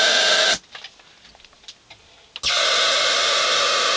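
Homebrew transistor audio amplifier oscillating, heard through its loudspeaker as a loud, harsh buzzing noise in two bursts that cut off suddenly, one ending under a second in and the other starting about two and a half seconds in. The oscillation comes from the power stage's input not being separated from the preamplifier by a resistor.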